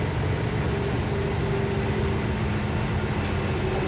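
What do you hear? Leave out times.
Cabin sound of a Solaris Urbino 12 IV city bus driving: its DAF MX11 diesel engine and Voith four-speed automatic gearbox give a steady low drone, with a thin whine above it.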